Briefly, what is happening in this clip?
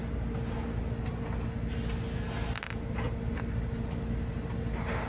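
Machinery running with a steady hum made of several constant tones and a strong low rumble, with scattered light clicks and knocks over it.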